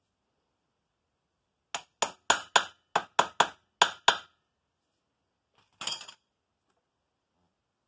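Nine sharp, ringing metal-on-metal strikes in quick succession, about four a second, then a short clinking rattle a little later.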